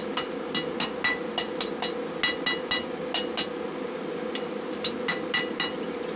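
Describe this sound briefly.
Hand hammer striking a glowing quarter-inch steel rod on an anvil, bending it down over the edge.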